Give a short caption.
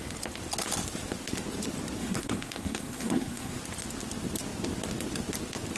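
Campfire crackling, with many short, sharp pops at irregular intervals over a low hiss.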